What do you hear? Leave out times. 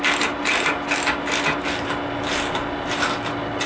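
Ratchet handle clicking as it drives the bolts of a six-bolt disc brake rotor onto a bicycle hub.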